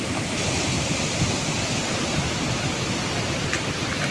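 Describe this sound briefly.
Sea surf breaking and washing against a rocky shore as a steady rush of noise.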